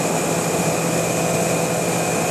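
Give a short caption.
Machinery of a robotic milling cell running with a steady whir, a low hum and a few faint steady tones.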